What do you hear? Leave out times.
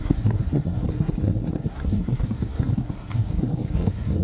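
Wind buffeting the camera's microphone in gusts: a loud rumble that keeps swelling and dipping.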